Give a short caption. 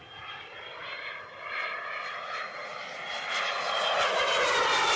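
Radio-controlled model jet flying past.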